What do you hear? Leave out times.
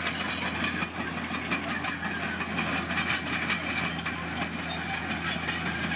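Komatsu D41PX crawler bulldozer's diesel engine running steadily under load as its blade pushes crushed stone.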